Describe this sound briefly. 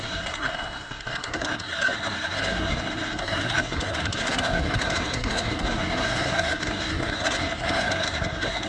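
Mountain bike ridden over a rough forest trail: loud, constant grinding and rattling, with grit grinding between the disc brake pads and rotors, the wear that destroyed the rear pads.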